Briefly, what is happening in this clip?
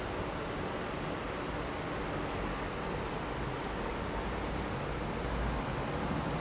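Crickets trilling steadily in one continuous high-pitched note over an even background hiss.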